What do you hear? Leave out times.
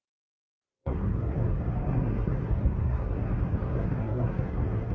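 Steady road and engine noise heard inside a moving car's cabin.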